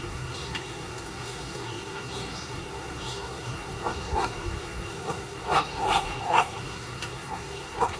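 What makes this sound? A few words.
limpkin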